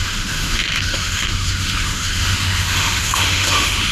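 Zman Hellraizer topwater prop bait being reeled across the surface, its spinning tail gurgling and splashing the water in short spurts.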